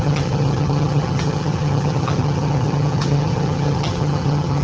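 JCB 3DX backhoe loader's diesel engine idling steadily, with sharp chopping strikes about once a second, five in all, as a tree branch is hacked by hand.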